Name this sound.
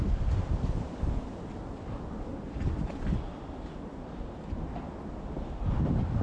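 wind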